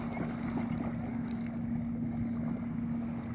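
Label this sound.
water splashing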